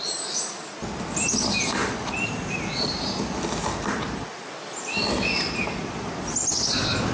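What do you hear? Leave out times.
Small birds chirping in short repeated calls, with scattered sharp knocks and clicks.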